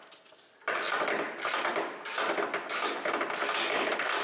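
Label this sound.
hand tool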